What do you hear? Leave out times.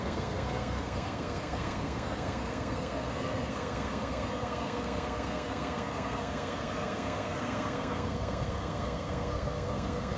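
Case IH 8260 Axial-Flow combine running steadily, a constant heavy engine drone.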